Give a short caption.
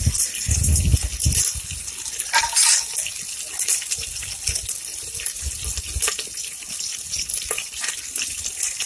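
Small onions frying in oil in a clay pot, with scattered crackling and sizzling throughout.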